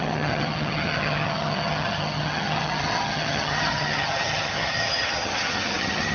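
Boeing 747 jet airliner passing low overhead on landing approach. Its four jet engines run with a steady, loud rush of noise and a high whine.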